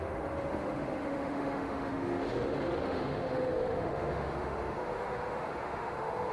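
FMS T-28 Trojan 1400mm radio-controlled warbird model flying past, its drone swelling to its loudest about three seconds in and easing off again.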